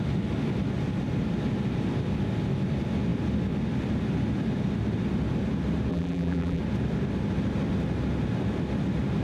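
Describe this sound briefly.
Steady cabin noise of an Embraer E170 airliner on descent: the low rumble of its twin GE CF34 turbofan engines and the air rushing past the fuselage, with a faint steady whine above it.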